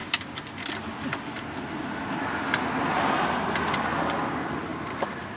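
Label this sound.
plastic clips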